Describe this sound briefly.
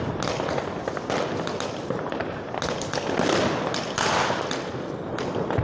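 New Year's fireworks and firecrackers going off: sharp bangs and pops at irregular intervals, some in quick clusters, with a few short high whistles among them.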